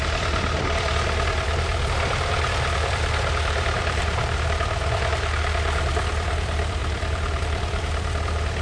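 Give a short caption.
The 2.5-litre four-cylinder diesel engine of a 1969 McCormick 434 tractor running at an even, steady speed, with a deep low-pitched hum.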